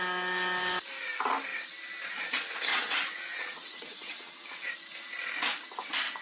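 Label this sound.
clamps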